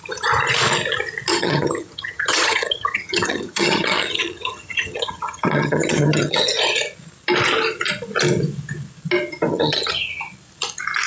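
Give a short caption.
Hot cooking oil in a wok crackling and spitting irregularly as battered banana fritters are lifted out with a wire strainer, oil dripping back into the pan, with light clinks of metal utensils against the wok.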